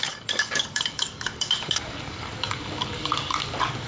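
Metal spoon clinking and scraping against a bowl and frying pan as an egg mixture is scraped out into the pan: a quick run of sharp clinks in the first two seconds, then softer, sparser clatter.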